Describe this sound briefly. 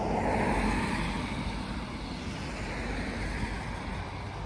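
Road traffic on a wet road.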